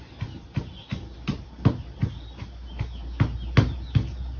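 Wooden pestle pounding soaked rice in a small bamboo mortar, a steady knock about three times a second.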